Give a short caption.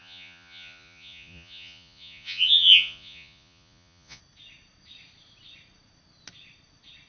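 Chickens and small birds calling in the background.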